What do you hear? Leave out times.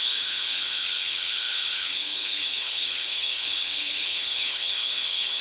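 Electric angle grinder with an abrasive disc running steadily, grinding down a weld on the steel frame rail of a 1948 Chevy truck.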